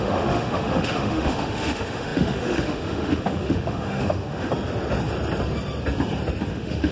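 Loaded tank cars of a freight train rolling past, a steady rail rumble with wheels clicking over the rail joints. The last car goes by about halfway through, and the rumble eases a little after that as the train moves away.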